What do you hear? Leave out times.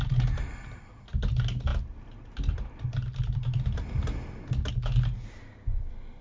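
Typing on a computer keyboard: runs of keystrokes in several short bursts with brief pauses between them.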